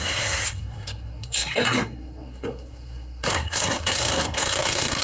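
Impact wrench hammering on a bolt at the front of the engine. It comes in short bursts at the start and a little under two seconds in, then runs for about two seconds near the end.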